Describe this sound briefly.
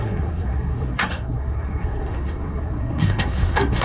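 Metal parts of an old road-cutting machine's engine being handled.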